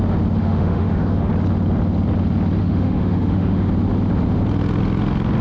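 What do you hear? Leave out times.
Cruiser motorcycle engine running at road speed, with wind rushing over the camera microphone.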